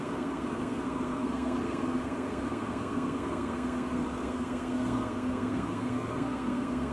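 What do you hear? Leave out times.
Small handheld jet torch burning steadily.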